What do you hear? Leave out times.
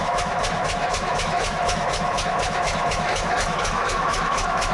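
An old 1975 10-horsepower engine running steadily with a fast, even beat, turning a flat belt drive.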